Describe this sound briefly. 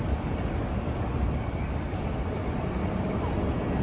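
Open-air city ambience: a steady low rumble of distant traffic, with faint voices of passers-by.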